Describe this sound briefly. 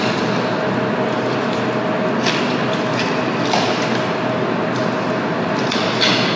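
Filleting knife cutting along a snapper's backbone on a plastic cutting board: a handful of short scrapes and taps scattered over a steady room hum.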